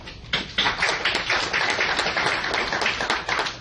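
Audience applauding: a burst of many hands clapping that starts about half a second in and dies away near the end.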